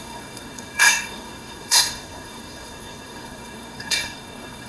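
A metal spoon clinking three times against a ceramic plate while scooping food, each clink ringing briefly.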